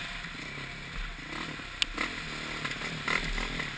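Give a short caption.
Dirt bike engine revving up and falling back again and again as the bike is ridden hard along a rough trail, heard from a helmet-mounted camera, with the clatter and knocks of the bike over bumps and a deep rumble on the microphone.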